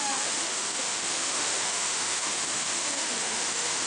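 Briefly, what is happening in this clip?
Waterfall pouring into a rocky pool and shallow stream: a steady, unbroken rush of falling and running water.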